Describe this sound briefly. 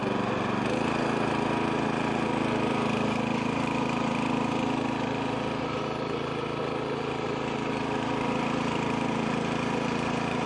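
Briggs & Stratton 208 cc single-cylinder engine on a Craftsman tiller running just after a cold start.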